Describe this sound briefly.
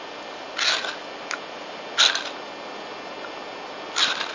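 Ferro rod scraped with its steel striker.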